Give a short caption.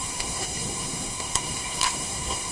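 Scattered faint clicks and ticks over a steady background hiss.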